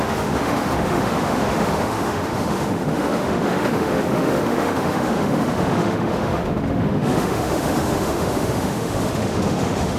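A moving car's steady rush of wind and road noise, heard from inside the car, with wind buffeting the microphone.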